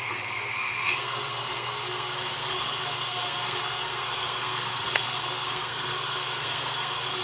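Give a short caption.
KitchenAid Classic stand mixer's motor running steadily, its wire whip beating heavy cream.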